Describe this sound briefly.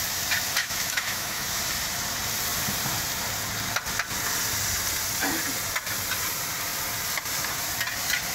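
Yellow noodles stir-frying in a large wok: a faint, steady sizzle, with a metal spatula clicking and scraping against the wok now and then.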